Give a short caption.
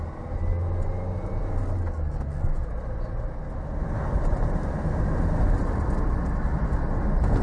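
2007 Vauxhall Vivaro van's 2-litre diesel engine pulling under load, heard from inside the cab.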